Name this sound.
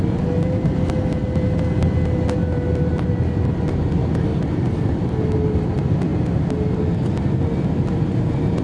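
airliner cabin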